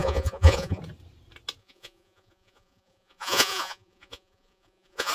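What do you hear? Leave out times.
Clicks, snips and clatter of hard plastic plug and socket parts and hand tools on a workbench as mains plugs are taken apart for their brass and copper.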